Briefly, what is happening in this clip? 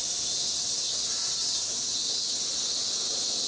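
Steady, high-pitched chorus of night insects.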